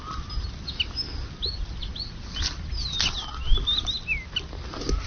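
Small birds chirping in short, quick falling and rising calls scattered throughout, with one sharp click a little past three seconds in.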